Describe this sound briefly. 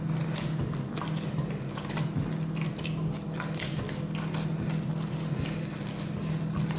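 Hands kneading soft, oiled semolina bread dough in a glass bowl: irregular soft squelches and slaps.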